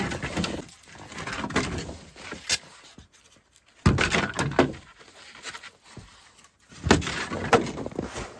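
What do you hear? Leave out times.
Wooden slabs and boards being handled and stacked under a log hut.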